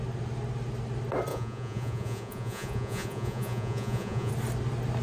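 A single sharp clink of kitchenware with a short ring, about one and a half seconds in, over a steady low background hum.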